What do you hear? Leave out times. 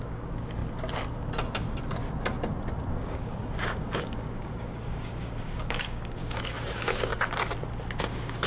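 Handling of a computer power supply being set into a metal PC chassis: scattered light clicks and knocks over a steady low hum.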